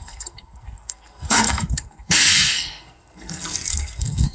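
Hands scooping and sloshing water in a plastic bucket, with several splashes and drips, as floating shredded shotgun-shell plastic is skimmed off the sunken brass.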